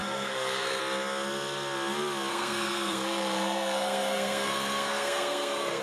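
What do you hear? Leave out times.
Modified four-wheel-drive pulling truck's engine running flat out under load during a pull, holding a high pitch that wavers slightly.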